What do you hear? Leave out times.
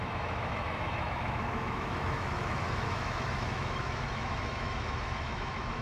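Road traffic on a busy street.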